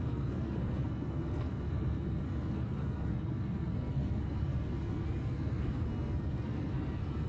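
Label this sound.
road traffic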